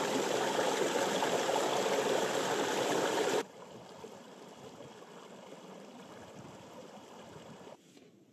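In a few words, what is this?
stream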